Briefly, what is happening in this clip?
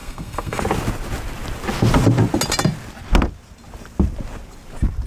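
Knocks and clunks of handling on a fiberglass bass boat.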